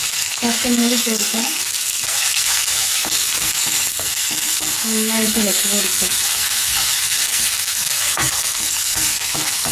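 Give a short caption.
Mustard seeds, chillies, curry leaves and ginger frying in hot oil in a nonstick pan, sizzling steadily while a wooden spatula stirs them.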